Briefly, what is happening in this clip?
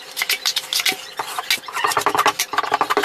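Taping knife scraping and clicking against a mud pan and spreading joint compound over a drywall joint, sped up so the strokes come as a rapid, squeaky patter of scrapes and clicks.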